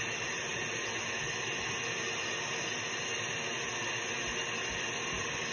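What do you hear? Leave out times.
Electric blender running steadily, blending a paste of garlic, seasoning and a little oil.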